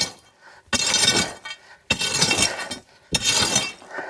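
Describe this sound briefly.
Hand tool working metal on a digger's steel track.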